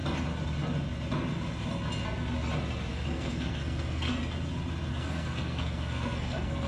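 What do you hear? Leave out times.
Pickup truck engine running steadily as it tows a steel land plane down a dirt road. The plane's steel frame and tow chains scrape and rattle over the gravel, with a few sharp knocks.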